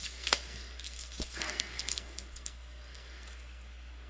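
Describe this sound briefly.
Cardboard shipping box being handled and turned over: irregular scrapes, taps and rustles of cardboard and packing tape, with a few sharper knocks.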